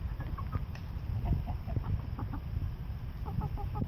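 Several chickens clucking in short, scattered calls over a steady low rumble.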